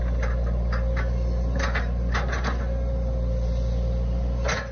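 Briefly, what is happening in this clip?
Hitachi ZX110 excavator's diesel engine running steadily under load, heard from the operator's seat, with a steady high whine over the engine hum. Frequent short knocks and clunks from the boom and bucket as it digs and scrapes through the bank and grass.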